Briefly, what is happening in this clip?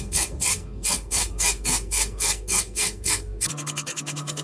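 Workshop noise in several spliced stretches: a steady low mechanical hum with scattered light clicks.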